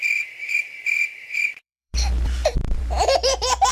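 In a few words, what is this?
baby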